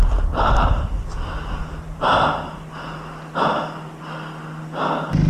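Heavy panting of an enduro rider worn out after failing a steep climb, a loud breath about every second and a half over a faint low hum. About five seconds in, a dirt bike engine cuts in suddenly and loud, revving.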